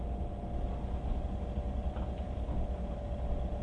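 A steady mechanical hum: a low drone with a held mid-pitched tone over it, and a few faint taps.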